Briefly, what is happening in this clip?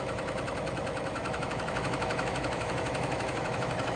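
Husqvarna Huskylock 936 serger sewing a narrow cover stitch, running at a steady fast speed with the rapid even rattle of its needle and looper mechanism.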